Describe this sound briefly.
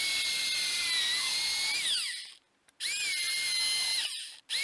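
Husqvarna 316E electric chainsaw whining as it cuts through logs.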